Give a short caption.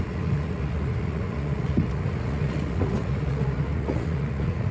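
City bus heard from inside the cabin while riding: a steady low engine and road rumble, with a few faint steady whining tones and scattered short rattles and clicks.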